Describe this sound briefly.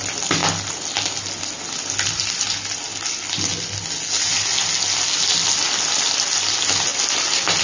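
Semolina-coated fish frying in oil in a kadai.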